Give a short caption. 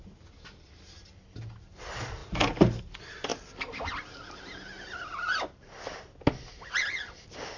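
Knocks and clanks from a manual rotary screen-printing press as the screens and platens are handled, with a few scraping squeegee strokes across the screen.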